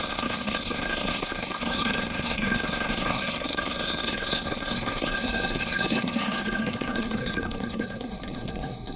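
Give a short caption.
Antique French carriage clock ticking quickly and faintly.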